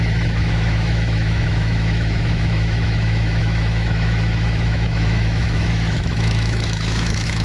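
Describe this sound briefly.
Engine of a river boat running steadily, heard from on board.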